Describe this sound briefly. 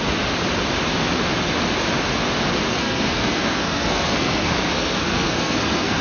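Waterfall pouring over stepped rock ledges into a pool: a steady, unbroken rush of falling water.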